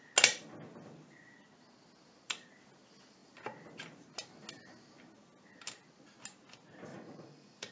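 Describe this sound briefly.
Steel gears, shafts and collars of a lathe apron gearbox being fitted together by hand: scattered sharp metal clicks and clinks.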